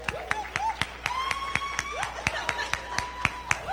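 Sparse, irregular hand clapping from a small congregation, mixed with several long drawn-out whoops of cheering that rise and then hold.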